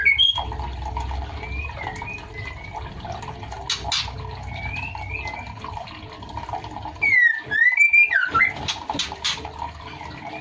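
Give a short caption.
Female white-rumped shama calling.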